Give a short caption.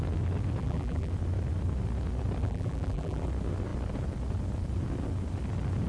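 Steady low rumble of a rocket engine firing, an even noise with no breaks.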